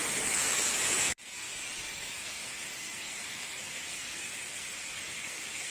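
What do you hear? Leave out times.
Water rushing and splashing down a waterfall's rock steps, a steady, even roar.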